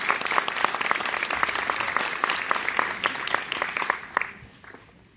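Audience applauding with many hands clapping, thinning out to a few last claps and dying away about four seconds in.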